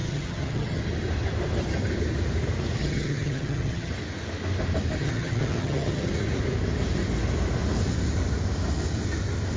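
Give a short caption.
A long freight train of covered hoppers and tank cars rolling past close by: a steady, loud rumble of wheels on rail with clickety-clack over the rail joints.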